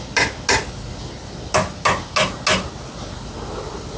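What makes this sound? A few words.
hydraulic press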